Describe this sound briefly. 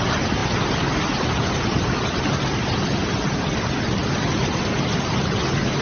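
Whitewater river rapids rushing over boulders: a steady, unbroken rush of water with a strong hiss.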